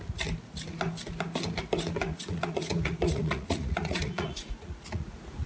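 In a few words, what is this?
spoon stirring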